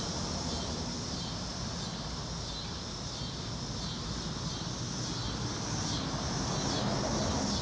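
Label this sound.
insects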